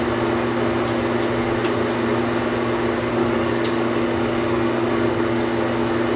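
A steady hum with a constant hiss, and a few faint clicks, the clearest about three and a half seconds in.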